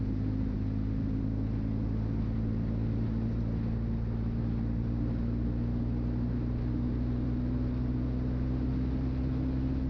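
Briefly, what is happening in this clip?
Motorcycle engine running under way at a steady cruise, heard from the rider's seat over a steady rush of road and wind noise.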